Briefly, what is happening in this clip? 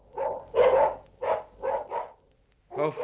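Dogs barking in a quick run of about eight short barks, the noise of a dog fight.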